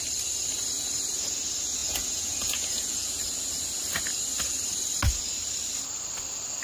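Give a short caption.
A steady high drone of insects, with scattered sharp knocks and clacks as stones and split bamboo sticks are picked up and knocked together.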